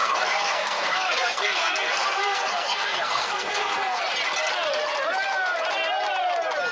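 A crowd of people shouting and calling over one another without a break, with running footsteps on the road.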